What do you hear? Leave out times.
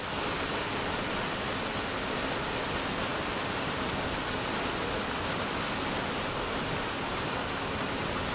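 Corn-harvesting machinery running steadily, a John Deere X9 1100 combine and a tractor hauling a grain cart, under a loud rushing hiss.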